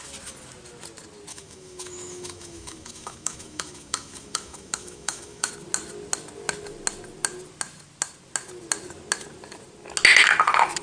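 Light, sharp clicks of small metal and plastic parts being handled in an opened electric hammer drill's gearbox, a few a second, with a louder rustling handling noise about ten seconds in.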